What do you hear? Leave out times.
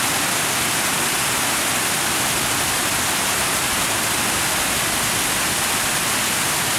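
A steady, even rushing hiss that never changes in level.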